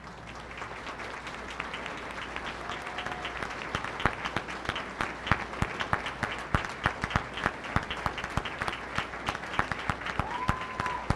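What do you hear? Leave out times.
A standing crowd applauding.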